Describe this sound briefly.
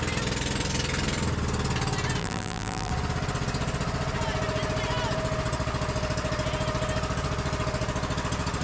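Outrigger boat's inboard engine running steadily.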